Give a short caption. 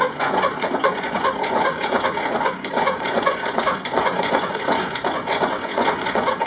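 Cast iron crank-style butter churn being wound fast by hand.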